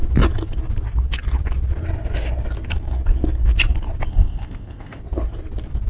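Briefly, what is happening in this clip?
Close-miked chewing of a mouthful of food, with frequent sharp crunches throughout.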